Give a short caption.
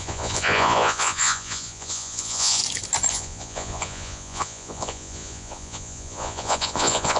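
Close-up handling of glossy slime and plastic trinkets.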